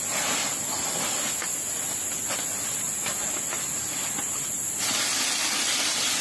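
Steady high-pitched drone of forest insects, with a few faint clicks and a stretch of rustling near the end.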